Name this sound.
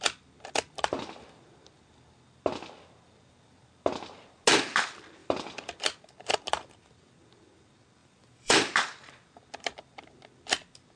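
rifle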